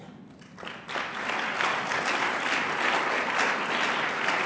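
Audience applauding, breaking out about a second in after a brief hush and holding steady.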